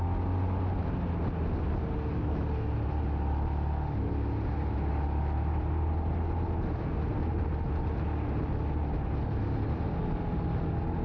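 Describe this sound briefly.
A road vehicle's engine running under way, its pitch drifting up and down, over a steady rush of road and wind noise.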